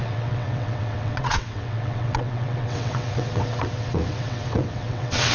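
Sharp metallic clicks from handling an AR-15-style rifle: one loud click about one and a half seconds in, then several lighter ones, over a steady low hum. A rushing hiss swells near the end.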